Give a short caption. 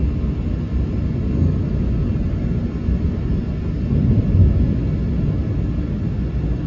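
Long, unbroken rolling thunder.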